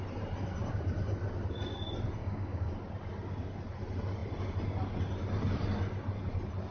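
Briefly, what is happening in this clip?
Inside a moving bus: the engine's steady low drone with road noise from the tyres, heard through the cabin.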